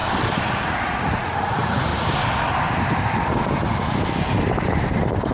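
Road traffic going by: a vehicle passes, its sound sweeping down in pitch over a few seconds, over gusty wind rumble on the microphone.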